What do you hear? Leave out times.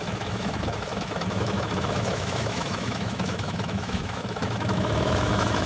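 Mariner 9.9 hp two-stroke outboard running in a test tank, its propeller churning the water.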